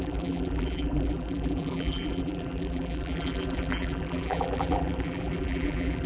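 A few light metal clinks as small hardware is handled. About four seconds in comes a knock with a brief ring as a metal pipe floor flange is set down on the stacked wooden boards. A steady low hum runs underneath.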